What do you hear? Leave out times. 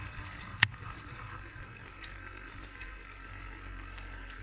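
Dirt bike engine running on a trail ride, revving under way and loudest in the first part.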